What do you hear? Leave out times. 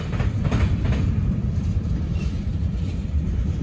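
Freight train of tank cars and covered hopper cars rolling past: a steady low rumble from the cars, with groups of sharp clickety-clack as the wheel sets cross rail joints.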